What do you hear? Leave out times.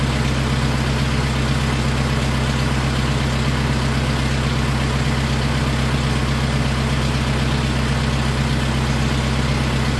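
1966 Massey Ferguson 165 tractor engine idling steadily and evenly, running again after standing unused for 14 years and being jump-started with cables.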